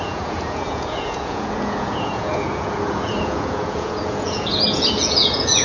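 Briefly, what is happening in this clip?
Pileated woodpecker nestlings begging at the nest hole.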